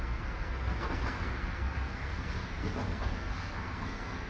Binaural recording of train platform with rare wind swooshes through the platform shed.
Recording made with Soundman OKM on Olympus LS-P4.
województwo dolnośląskie, Polska